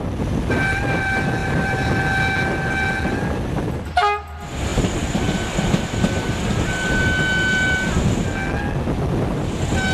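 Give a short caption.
Several blasts of diesel train horns, each blast a chord of steady tones: a short toot.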